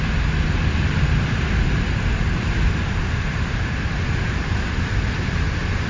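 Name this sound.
ocean waves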